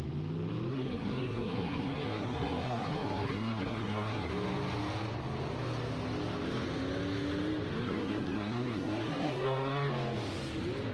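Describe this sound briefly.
Several demolition derby cars' engines revving up and down at once, loud and continuous, their pitches rising and falling as the cars accelerate across the dirt arena.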